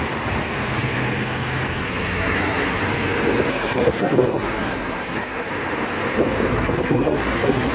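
Road noise heard from inside a moving car: the engine and tyres run steadily, with city traffic outside that swells briefly about halfway through.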